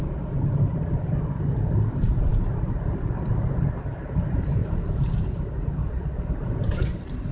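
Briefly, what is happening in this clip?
Car engine and road rumble heard from inside the cabin while driving, with occasional light clicks and rattles.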